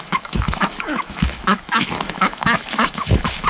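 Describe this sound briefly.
Ducks quacking in many short, repeated calls, over crunching footsteps on frozen snow.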